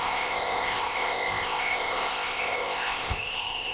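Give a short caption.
Angle grinder with a sanding disc running against a cast metal ingot.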